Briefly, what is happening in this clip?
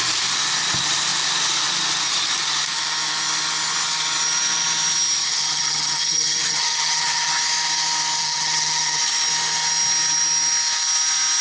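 Small LEGO Power Functions electric motor running steadily and turning the model's plastic Technic gears, a continuous whir.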